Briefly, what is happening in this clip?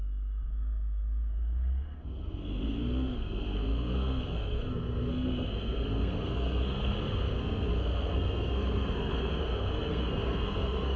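KTM 500 EXC-F single-cylinder four-stroke dirt bike engine running at low revs.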